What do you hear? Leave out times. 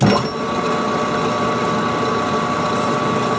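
Metal lathe running steadily, its motor and gearing giving a constant whine.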